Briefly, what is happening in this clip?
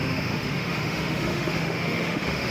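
Suzuki Raider 150 Fi motorcycle's single-cylinder four-stroke engine running on the move, its note wavering a little as speed changes. Heavy wind noise on the microphone runs over it.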